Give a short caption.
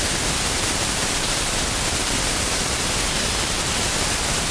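Steady, even hiss of recording noise from the microphone and recording chain, with no other sound.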